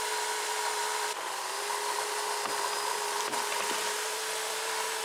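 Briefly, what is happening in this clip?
Harbor Freight Portland 14-inch electric chainsaw running and cutting through a fallen pecan limb: a steady motor whine with the chain rasping through the wood.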